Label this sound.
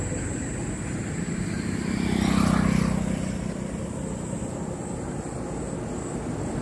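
road traffic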